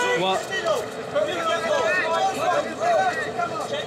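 Overlapping voices of an arena crowd, people calling out and talking over one another.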